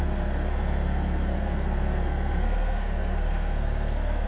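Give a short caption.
Bobcat S300 skid-steer loader's turbo diesel engine running steadily as it works its forks under a log.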